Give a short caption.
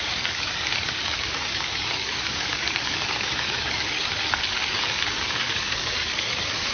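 Water jets of a floor-level splash fountain falling onto paving and drain grates.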